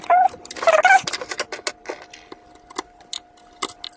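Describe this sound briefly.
Metal clicks and clinks as a Kenmore sewing machine's needle plate and shuttle-area parts are handled and fitted back on, coming in about six short clusters spread over the stretch.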